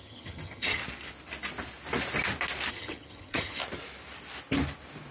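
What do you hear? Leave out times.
Wooden cabin doors of a boat being opened and handled: several sharp clicks and knocks.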